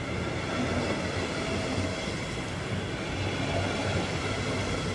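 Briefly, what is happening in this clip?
Passenger coaches of a locomotive-hauled train rolling past close by: a continuous loud rumble and rattle of wheels on the rails.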